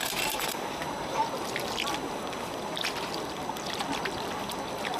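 Rapid scraping strokes of a knife blade across a block of ice, about five or six a second, stopping under a second in. Then water trickling as it is poured from a bottle over the ice slabs, with a few faint clicks.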